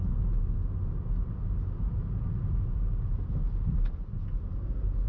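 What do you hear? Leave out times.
Audi A1's 1.6 TDI four-cylinder diesel engine idling steadily, a low even rumble with no revving.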